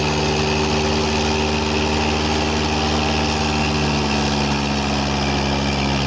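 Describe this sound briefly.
Engine of a Berti E-Trail remote-controlled tracked flail mulcher running steadily at working speed.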